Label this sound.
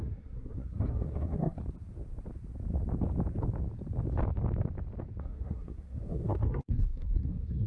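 wind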